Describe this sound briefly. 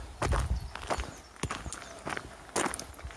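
Footsteps tramping through long grass and undergrowth, with irregular crackles and snaps of stems and twigs underfoot.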